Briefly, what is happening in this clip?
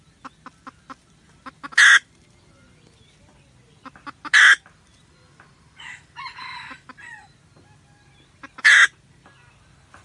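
Red junglefowl hen cackling to call the rooster: runs of quick soft clucks, each ending in a loud, sharp cackle note.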